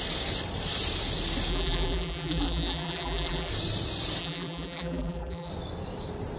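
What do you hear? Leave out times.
Songbird nestlings begging as a parent arrives at the nest.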